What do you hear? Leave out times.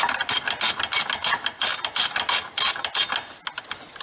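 Ratchet wrench clicking rapidly in long runs with brief pauses, as the 18 mm bolts holding the brake caliper carrier are run in.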